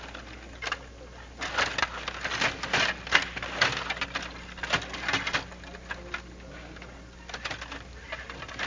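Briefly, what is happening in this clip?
Clatter of a Stiga table hockey game: rapid clicks and knocks from the rods being pushed and twisted and from the puck striking the players and the plastic boards. It comes in bursts with short lulls in between.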